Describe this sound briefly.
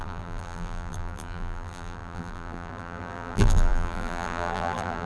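Scattered metallic clinks and knocks as an oil drain plug under the car is worked loose by hand.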